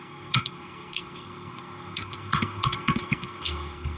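Typing on a computer keyboard: about ten light, separate key taps, most of them in the second half, as numbers are keyed in.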